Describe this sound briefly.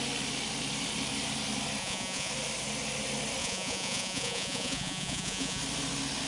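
Pressure washer's engine running steadily, with the hiss of high-pressure water from a flat surface cleaner spraying block paving.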